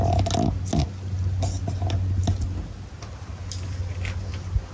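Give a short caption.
A few short clicks and rustles over a steady low rumble.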